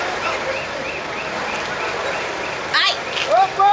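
Steady outdoor traffic noise with a faint repeating chirp. About three seconds in comes a quick rising whistle-like sound, then short high vocal cries near the end.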